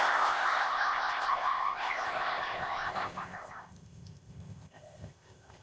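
Laughter breaks out loudly right after a joke, a dense mass of laughing that lasts about three and a half seconds and then dies away.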